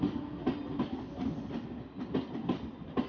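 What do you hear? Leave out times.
Siemens EMU suburban electric train running past close by while braking: wheels clacking over the rail joints, with the traction motors' whine sliding slowly down in pitch as it slows.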